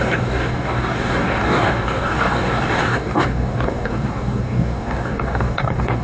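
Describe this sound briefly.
Handling a plastic cooler box.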